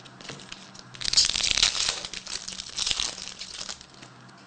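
Trading-card pack wrapper being torn open and crinkled by hand: a dense crinkling that starts about a second in and lasts a couple of seconds.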